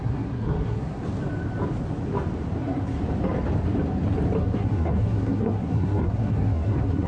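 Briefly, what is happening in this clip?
Moving walkway running.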